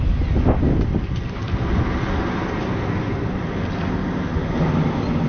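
Wind buffeting the microphone: a heavy, uneven low rumble with no other clear sound, cutting off suddenly at the end.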